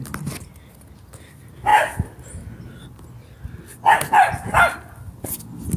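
A dog barking: a single bark about two seconds in, then a quick run of three barks between about four and five seconds.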